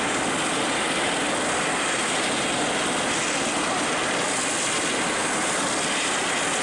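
Eurocopter EC120 Colibri helicopter idling on the ground, its turboshaft engine running and main rotor turning, giving a loud, steady noise.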